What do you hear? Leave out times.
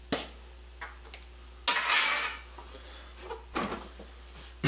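A sharp click.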